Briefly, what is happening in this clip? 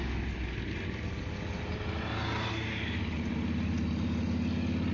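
A stream of motorcycles riding past one after another.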